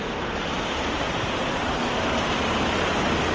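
Road traffic noise from cars driving past, a steady rush of engines and tyres that grows slowly louder as a van draws up close alongside.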